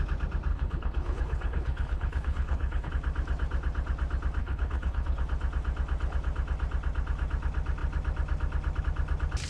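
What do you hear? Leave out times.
Narrowboat diesel engine running steadily at low revs in forward gear, holding the bow against the lock gate, with an even, rapid beat.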